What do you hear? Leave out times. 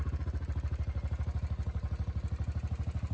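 Royal Enfield Continental GT's 535 cc air-cooled, fuel-injected single-cylinder four-stroke engine, running through its standard exhaust, dropping back from a rev to a steady idle. Each firing stroke is heard as a separate, even thump.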